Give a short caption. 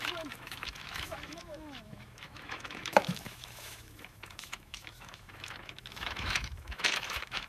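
Pebbles and shingle crunching and clattering.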